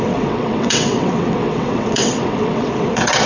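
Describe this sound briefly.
Small wire cutters snipping off the excess metal braid of a coax (BNC) cable.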